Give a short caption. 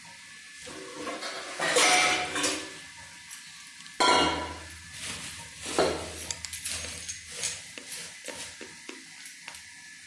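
Stainless-steel bowls and pots clattering and clanking as they are picked up and set down.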